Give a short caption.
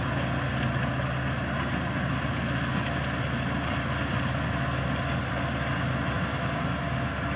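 Kubota 135 tractor running steadily while working a field, its engine hum mixed with the whirr of the maize-stalk shredder it drives.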